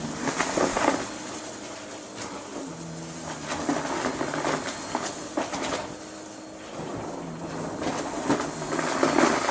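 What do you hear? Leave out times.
Bagless upright vacuum cleaner running.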